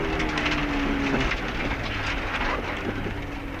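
Subaru Impreza STi's turbocharged flat-four engine running steadily under way on a gravel rally stage, heard inside the cabin over gravel and road noise; one engine tone dips slightly in pitch in the first second and a half.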